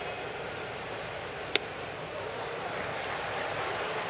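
Ballpark crowd murmur with a single sharp pop a little under two seconds in: a 94 mph four-seam fastball smacking into the catcher's mitt.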